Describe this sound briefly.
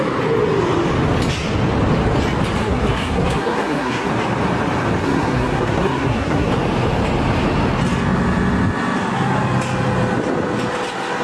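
Heavy diesel engines of trucks and a truck-mounted crane running at the roadside.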